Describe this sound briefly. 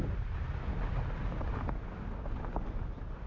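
Wind buffeting the microphone of a fat bike moving fast over a snowy trail: a steady low rumble with scattered knocks and rattles as the bike goes over bumps.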